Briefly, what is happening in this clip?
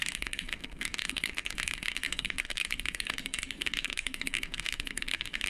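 Fast, continuous typing on a Bubble75 prototype mechanical keyboard fitted with Pinoko switches and an EVA foam dampener: a steady stream of crisp key clacks.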